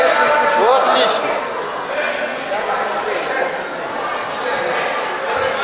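Indistinct voices of spectators and coaches calling out in a large, echoing sports hall. One loud shout rises in pitch about half a second in, over a background of crowd chatter.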